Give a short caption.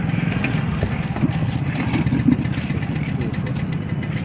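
A small engine running steadily at idle, with a low, evenly pulsing rumble.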